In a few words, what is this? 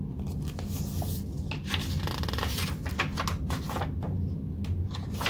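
book pages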